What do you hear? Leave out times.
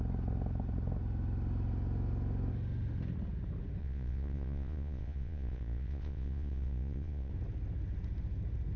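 Harley-Davidson Road Glide's V-twin engine running steadily while riding downhill, mixed with a steady rush of wind noise.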